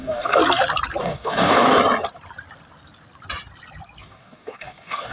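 Shallow seawater splashing and sloshing as people wade and handle their catch in it: two swishing bursts in the first half, then mostly quiet with a few small drips.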